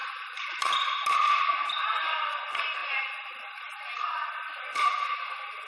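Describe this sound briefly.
Pickleball rally.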